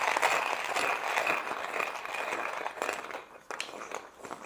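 Porlex hand coffee grinder being cranked, its ceramic burrs crunching and crackling through a few coffee beans. The crunching thins out about three seconds in as the beans are ground through.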